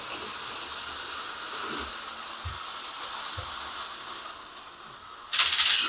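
HO-scale slot car running on plastic track: a faint steady motor whine and rattle, with two light knocks. About five and a half seconds in, a short, loud rattling clatter as a hand reaches onto the track to the car.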